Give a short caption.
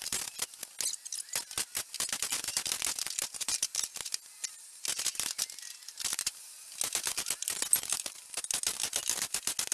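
Cordless impact driver hammering in rapid bursts as it backs out the screws holding a bus's handicap rails, with a couple of short pauses between screws.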